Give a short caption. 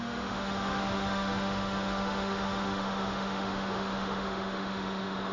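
Skyhunter FPV plane's electric motor and propeller, heard from the onboard camera.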